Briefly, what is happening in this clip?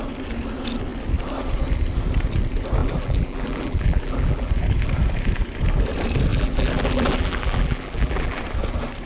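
Wind buffeting the microphone over the rumble and rattle of a Specialized Stumpjumper mountain bike riding a dirt trail, with a sharp clack late on.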